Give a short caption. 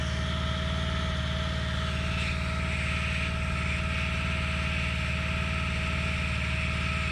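Petrol pressure washer's engine running steadily at low revs for a gentle rinse, with the hiss of the water jet spraying onto stone paving.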